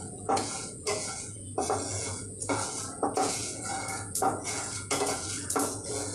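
A wooden spatula sweeping whole spices, mostly coriander and cumin seeds with dry red chillies, around a dry nonstick pan, the seeds rattling and scraping on the metal in repeated strokes a little under two a second: whole spices being dry-roasted.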